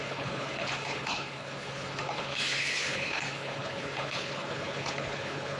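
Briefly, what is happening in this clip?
Hand tools and metal parts of a Ford 10R140 transmission clinking and tapping at irregular moments during bench assembly.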